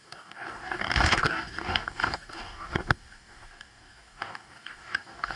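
A dog clambering about a small boat: its feet and claws scrape and scrabble on the hull, with a sharp knock about three seconds in and a few light clicks near the end.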